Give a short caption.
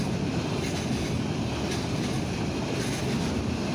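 Diesel-hauled container freight train passing close by on the main line.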